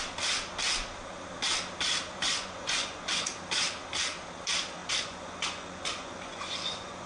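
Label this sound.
file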